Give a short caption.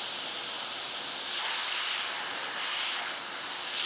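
Vacuum cleaner running steadily with a loud rushing hiss that grows brighter and fades again several times.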